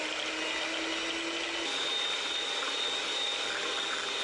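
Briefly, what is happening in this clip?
Electric hand mixer running at high speed, its beaters whipping heavy cream in a glass bowl toward soft peaks, with a steady motor whine.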